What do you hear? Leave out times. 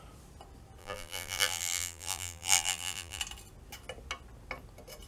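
Metal clicks and clinks of slip-joint pliers and a wrench gripping and working a silver-soldered nut on a broken stainless bolt in an aluminium sterndrive gearcase, testing how hard the bolt will turn.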